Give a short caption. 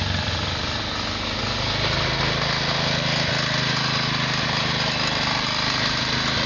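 John Deere garden tractor engine running under load while climbing dirt piles, its pitch rising and falling several times as the throttle and load change.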